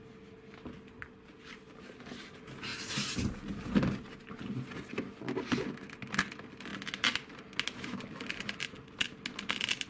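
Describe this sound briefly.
Cardboard being handled: a printed toy box is turned, slid and pried open inside a corrugated shipping carton, giving irregular rustling, scraping and tapping, with a faint steady hum underneath.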